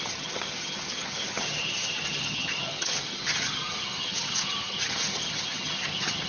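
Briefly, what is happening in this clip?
Night insects calling in repeated bursts of fast, evenly pulsed chirps at a high pitch, with scattered clicks and footsteps on dirt.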